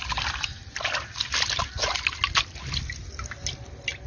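Hands washing a bunch of coriander leaves in a terracotta bowl of water: irregular sloshing and splashing, with drips.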